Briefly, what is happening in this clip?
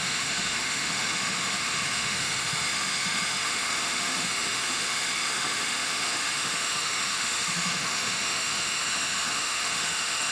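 Cordless drill running at low speed, its tungsten-carbide grit hole saw grinding down into ceramic tile.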